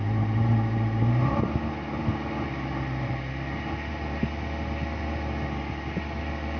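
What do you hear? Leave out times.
Car engine heard up close at the exhaust pipe, running while the car stands still.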